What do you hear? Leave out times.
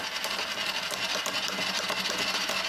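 An insert face mill on a Bridgeport milling machine cutting across the face of a cast-iron brake rotor, giving a steady, dense scratchy rattle over the spindle's hum. It is a resurfacing pass to take out the runout and glazed hot spots that were causing a violent brake shimmy.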